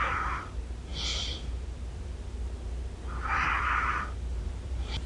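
Slow, soft breathing of a dozing person, heard as two breaths about three and a half seconds apart, with a brief higher hiss between them. A faint low hum runs underneath.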